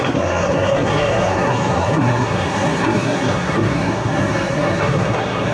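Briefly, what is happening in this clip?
Hyundai crawler excavator's diesel engine running steadily under load, with groups of knocks and scrapes as the steel bucket digs into dry earth and stones.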